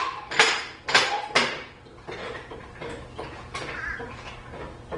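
Four sharp metal clanks about half a second apart, then lighter clicks and knocks.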